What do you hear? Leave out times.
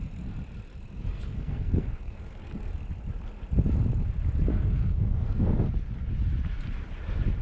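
Wind buffeting the microphone of a camera riding along on a mountain bike over a dirt track, with the tyres running on loose dirt.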